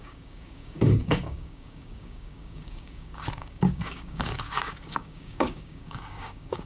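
Lenormand cards handled on a tabletop: one sharp tap a little over half a second in, then a scatter of lighter clicks and rustles as the deck is moved and a card is drawn.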